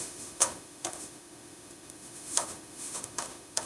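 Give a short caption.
About ten light, irregular taps and clicks as the plastic tip of a small ink bottle is dabbed onto cardstock lying in an enamelware pan.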